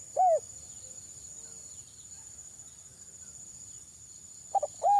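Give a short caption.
Spotted dove cooing softly.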